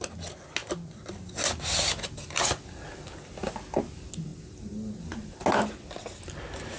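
Cardboard retail packaging being handled: scattered rustles, scrapes and taps as a black inner box is pulled out of its white paperboard sleeve and opened. The sharpest tap comes a little before the end.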